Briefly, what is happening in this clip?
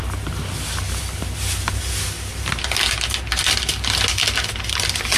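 Flour packaging crinkling and flour being poured into a stainless steel mixing bowl on a kitchen scale, in irregular rustling bursts with quiet stretches between them. A steady low hum runs underneath.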